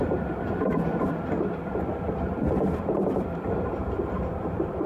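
Electric commuter train running along the track, heard from inside the front of the cab: a steady rumble of wheels on rail with a faint hum. A few louder knocks stand out about a second in and again around three seconds in.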